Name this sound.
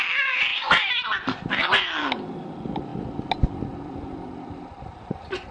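cat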